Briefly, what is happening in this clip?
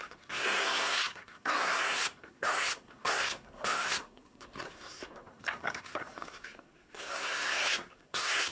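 Marttiini Little Classic's stainless steel blade slicing through a sheet of paper, a run of quick separate cuts, each a short rasp.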